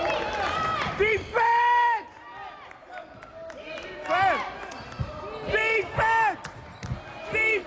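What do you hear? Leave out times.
Basketball shoes squeaking on a hardwood gym floor during play.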